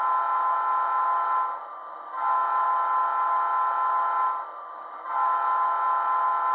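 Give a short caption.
Model diesel locomotive's Tsunami 2 sound decoder blowing its horn through a small sugar cube speaker.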